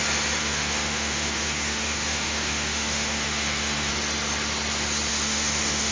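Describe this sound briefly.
Log band sawmill running steadily: a low machine hum under a broad hiss.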